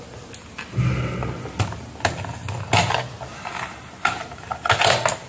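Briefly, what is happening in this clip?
Screwdriver and hands working on the plastic housing of a handheld barcode scanner while it is unscrewed and opened: irregular small clicks and knocks of metal on plastic, with a few louder knocks.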